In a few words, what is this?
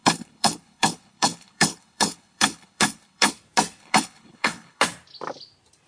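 hand saw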